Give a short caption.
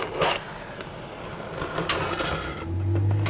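Cardboard pizza box being handled and its lid lifted open.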